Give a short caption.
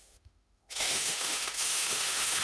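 Aluminium foil crinkling and crumpling as hands squeeze and twist it tight around a wrapped roll.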